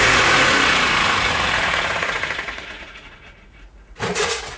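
Small 3D-printed ABS compressed-air engine, Air Hogs-style with a spring-loaded ball valve, running with its propeller. Its fast chatter slows and drops in pitch as it runs down, dying away about three seconds in.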